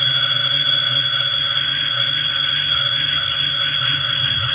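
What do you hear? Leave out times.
Radio-controlled model helicopter running in flight, heard from a camera mounted on its fuselage: a steady high whine over a low hum from the motor and rotors.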